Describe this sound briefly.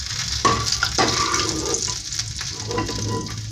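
Hot oil sizzling in a kadhai as fried peanuts are scooped out with a steel spoon, with scrapes and clicks of the spoon against the pan.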